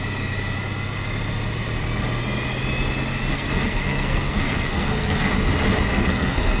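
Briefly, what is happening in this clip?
Touring motorcycle riding at speed, heard from a helmet-mounted camera.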